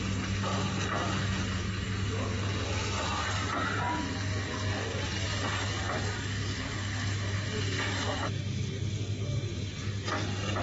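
Semolina halwa cooking in milk in a wok, sizzling while a silicone spatula stirs and scrapes through the thick mixture, with a few clicks of the spatula against the pan.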